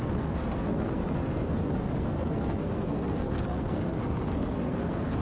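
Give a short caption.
Steady rumble of wind buffeting the microphone and road noise from travelling at highway speed alongside semi-trucks, with no distinct engine note.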